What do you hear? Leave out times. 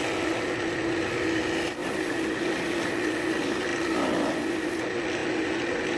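Wood lathe running with a steady hum while a hand-held turning tool cuts into a spinning piece of cherry wood.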